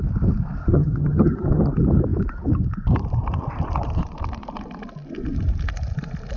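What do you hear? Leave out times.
Water sloshing and gurgling close to the microphone around a snorkeller, in irregular uneven surges.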